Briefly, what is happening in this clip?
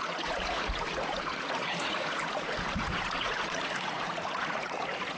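River water running and splashing around the microphone.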